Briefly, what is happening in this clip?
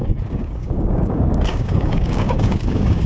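Wind rushing over an action camera's microphone on a downhill mountain bike descending a dirt trail, with tyre noise and frequent knocks and rattles from the bike over the rough ground.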